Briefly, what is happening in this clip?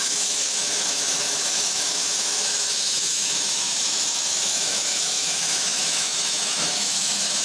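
Air plasma cutting torch on a homemade CNC table, its arc hissing steadily as it cuts sheet metal.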